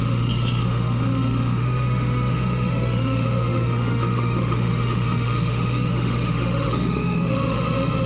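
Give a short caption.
Sany SY55C mini excavator's diesel engine running steadily as the machine digs, with a steady high tone over the engine.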